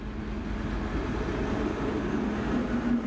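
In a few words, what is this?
diesel train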